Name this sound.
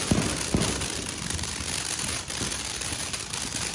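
firework fountain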